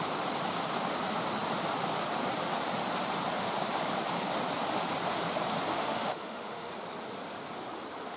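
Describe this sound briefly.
Steady rush of falling water from a small waterfall spilling down a mossy rock face into its stream.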